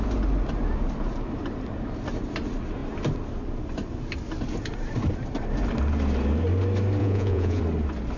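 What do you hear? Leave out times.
A car driving: the low, steady engine and road rumble of a Citroën C4 Picasso's 1.6 HDi turbodiesel, heard inside its cabin while running with its engine oil drained.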